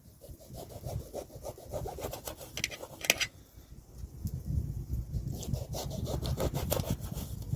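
Kitchen knife slicing a lemon into rounds on a metal tray: repeated cutting strokes through the fruit, with sharp clicks where the blade meets the tray.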